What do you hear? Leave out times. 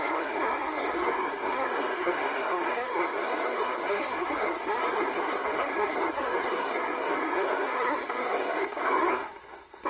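Unsquelched FM hiss from an Icom IC-R8500 communications receiver's speaker while it is tuned through an empty stretch of the 29 MHz band.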